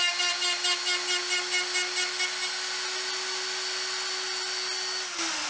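Hercules quarter-inch electric die grinder, mounted as a lathe tool post grinder, whining steadily while its wheel grinds the point of a spinning hardened center punch, the grinding pulsing about four times a second with the punch's runout before dying away. Near the end the grinder is switched off and its whine falls in pitch as it spins down.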